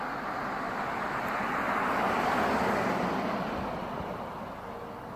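A car passing by on the street: its road noise swells to a peak about two and a half seconds in and then fades away.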